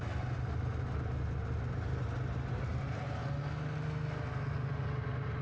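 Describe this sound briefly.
Motor vehicle engine running steadily, its pitch dipping and rising a few times as the speed changes.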